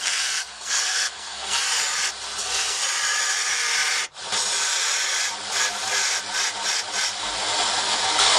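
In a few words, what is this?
belt sander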